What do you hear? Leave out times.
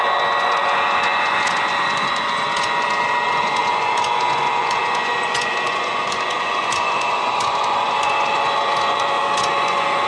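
Sound-fitted model Class 68 diesel locomotive: the ESU LokSound decoder plays the recorded diesel engine running steadily under power through a passive radiator speaker.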